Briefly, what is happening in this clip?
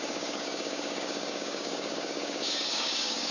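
Sawmill circular saw bench ripping timber lengthwise. The blade hums steadily throughout.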